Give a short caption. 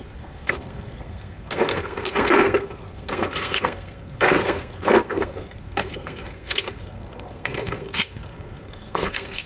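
Metal spatula stirring and scraping food in a sizzling metal wok.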